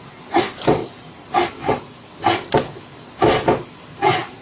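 Kitchen knife chopping rehydrated salted wakame seaweed on a wooden cutting board: short blade knocks on the wood about twice a second, often in quick pairs.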